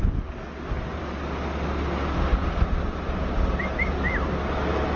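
Narrowboat's diesel engine running steadily at tick over, a low hum. Wind buffets the microphone for the first second, and three short high chirps come about four seconds in.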